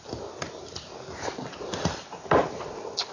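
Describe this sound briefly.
Close-up eating sounds of two people eating chicken curry and rice by hand: chewing, lip smacks and bites, with scattered sharp clicks and a few louder mouth sounds.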